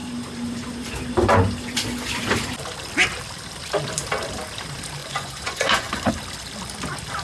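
Ducks quacking in a series of short calls, mixed with small splashes at the pond surface where a fish is on the line.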